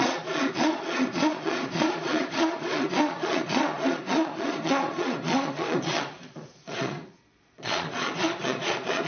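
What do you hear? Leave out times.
Japanese pull saw cutting a tenon in Sipo (African mahogany) hardwood, with fast, even rasping strokes.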